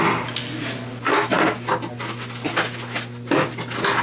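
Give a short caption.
A man grunting and breathing hard with effort while forcing a bent steel chassis-frame mount bracket, which is not giving easily. Scattered short metallic knocks and scrapes come through, over a steady low hum.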